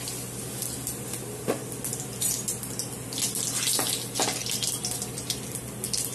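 Cumin seeds sizzling and crackling in hot oil in a kadhai, with frequent sharp pops over a steady hiss: the tempering (tadka) stage of the curry. From about midway a metal ladle stirs the seeds against the pan.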